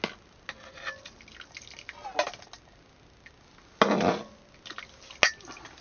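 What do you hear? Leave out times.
Soup broth being scooped from a pot with a mug and poured: liquid splashing and dripping.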